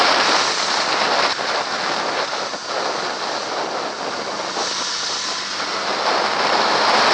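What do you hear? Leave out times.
Kawasaki ZX-6R inline-four sport bike ridden through freeway traffic, heard from a helmet camera: a loud rush of wind on the microphone at speed.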